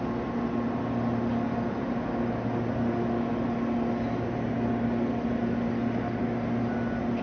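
A steady low mechanical hum holding one constant pitch, unchanging throughout.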